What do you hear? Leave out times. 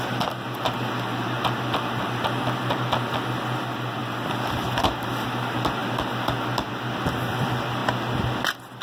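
Plastic DVD case being handled.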